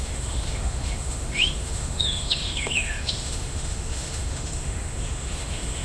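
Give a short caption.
Countryside ambience: a continuous high insect trill over a low steady rumble. A bird gives short, falling calls in small groups several times.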